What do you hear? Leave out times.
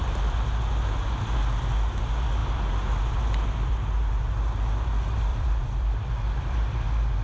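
A car driving steadily on a wet road: constant tyre and wind noise with a heavy low rumble.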